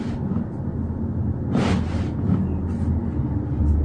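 Soft rustling of a cloth towel being handled and shifted around a patient's feet, a few brief rustles with the loudest about two seconds in, over a low steady hum.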